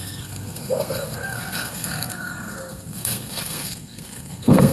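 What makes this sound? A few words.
chicken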